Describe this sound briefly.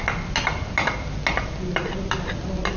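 A knife tapping and scraping inside an upturned bowl, knocking ghee out into a steel pot.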